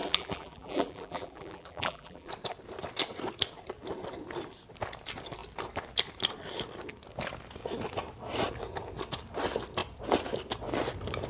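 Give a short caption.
A person eating close to a clip-on microphone: a dense, irregular run of crisp crunches and wet chewing as food is bitten and chewed.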